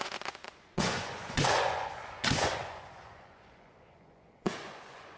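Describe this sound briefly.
Aerial firework shells fired from mortar tubes at close range and bursting overhead: a rapid, uneven run of sharp bangs, often two or three close together, each trailing off.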